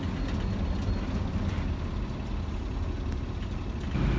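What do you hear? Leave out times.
Bus diesel engine, a Mercedes-Benz OM 366 six-cylinder, running steadily.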